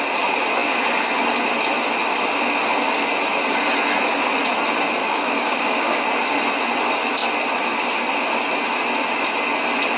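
Steady hiss of heavy rain falling, which cuts off abruptly about a second before the end.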